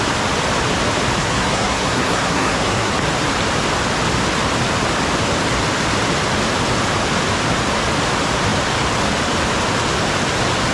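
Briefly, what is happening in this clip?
Steady, unchanging rushing noise with no breaks or separate events, strongest in the upper range.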